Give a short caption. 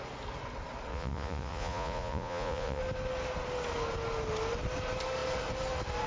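Case IH 230 CVX tractor engine running steadily under load while pulling a mounted reversible plough through the soil.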